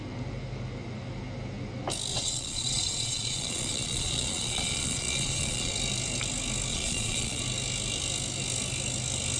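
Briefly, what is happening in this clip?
Small ultrasonic cleaner running with a steady low buzz, with a few faint ticks in the first part.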